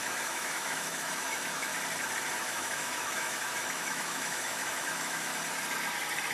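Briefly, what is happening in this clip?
Philips SL 202 front-loading washing machine running, its drum turning the laundry.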